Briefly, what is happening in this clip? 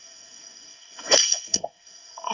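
An iron clubface striking a golf ball off the tee.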